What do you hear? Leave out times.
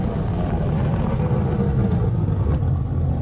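Outboard motor of a small power boat running at speed across open water, its pitch sliding down early on.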